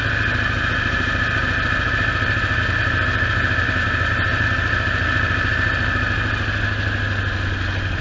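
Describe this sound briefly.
A quad bike's engine running steadily as the quad is ridden along a road, heard from on board.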